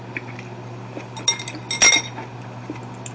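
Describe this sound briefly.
Chopsticks clinking on a ceramic bowl.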